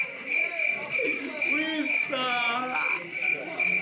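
Regular high-pitched chirping, about two chirps a second, like crickets, with a voice rising and falling in wavy swoops through the middle.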